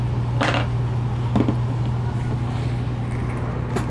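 A few light knocks, three in all, as plastic resin-casting molds are lifted and set down on a wooden workbench, over a steady low hum.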